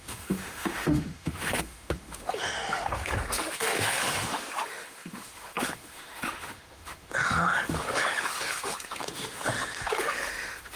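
Water splashing and sloshing, with irregular knocks and a few sharp cracks, as the wooden stakes and branches of a fish weir in a river are pulled apart by hand.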